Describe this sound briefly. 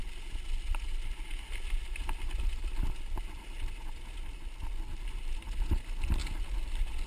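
Mountain bike rolling over a gravel dirt road, heard from a handlebar-mounted camera: a steady low rumble of tyres and wind on the microphone, with a few sharp knocks and rattles from bumps.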